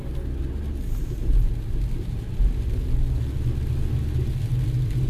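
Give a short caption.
Car pulling away from a stop onto a wet road, heard from inside the cabin.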